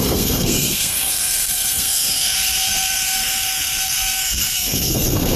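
Zipline trolley running down the steel cable: a steady hiss with a thin, even whine from the pulleys. Wind rumbles on the microphone at the start, fades for a few seconds, and comes back near the end.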